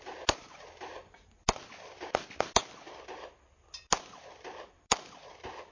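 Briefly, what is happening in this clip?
Semi-automatic pistol fired in an IDPA course of fire: about a dozen sharp shots, unevenly spaced as the shooter moves between cardboard targets, some in quick pairs, each with a brief echo.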